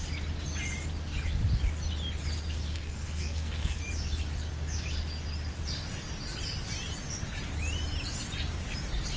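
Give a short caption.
Many birds chirping in short, high calls over a low outdoor rumble.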